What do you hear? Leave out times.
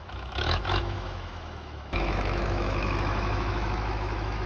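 Belarus tractor's diesel engine running steadily while pulling a seed drill.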